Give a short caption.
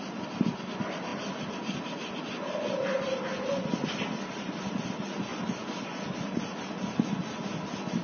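Pencil sketching on paper: soft, irregular scratching strokes as a bird outline is drawn, over a steady background hum.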